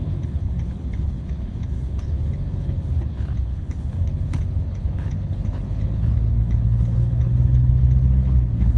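Low engine and road rumble inside a moving car, swelling louder about six and a half seconds in, with a light ticking about three times a second over it and a couple of sharp clicks.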